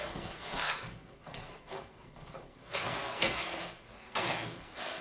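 Large styrofoam panels sliding and scraping across a plywood tabletop and rubbing against each other as they are pushed into place: several short scrapes, the loudest about three and four and a half seconds in.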